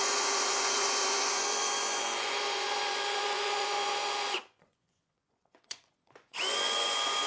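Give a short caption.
Hilti SFE 2-A12 12-volt cordless drill driver, fitted with a right-angle head, drilling into a pine board.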